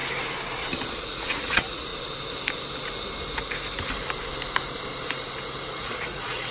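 Hot-air gun blowing steadily, a constant fan hum and hiss, as it is swept over a laptop keyboard's metal backplate. Scattered small clicks, the sharpest about one and a half seconds in.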